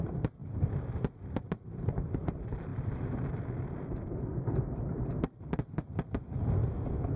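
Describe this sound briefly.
Aerial firework shells and rockets going off in rapid succession: many sharp bangs and crackles over a continuous low background noise.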